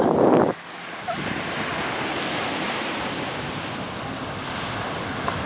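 Small surf breaking and washing up on a sandy beach, a steady hiss, with wind buffeting the microphone. The buffeting drops away suddenly about half a second in and comes back near the end.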